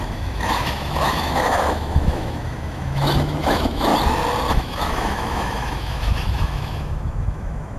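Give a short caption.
Cen Matrix truggy with a brushless electric motor and Castle Mamba Monster speed control, driven on asphalt.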